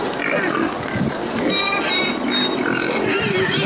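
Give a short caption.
A small group of piglets grunting as they root and shuffle about in dry, stony dirt.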